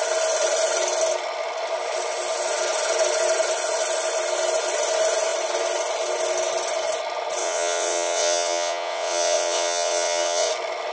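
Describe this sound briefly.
Wood lathe spinning a black cherry bowl blank while a hand-held gouge cuts its outside: a continuous scraping hiss of the cut over a steady hum. The hiss drops out briefly now and then as the tool eases off the wood.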